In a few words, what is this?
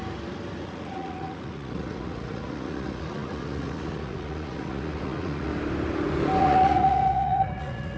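level crossing alarm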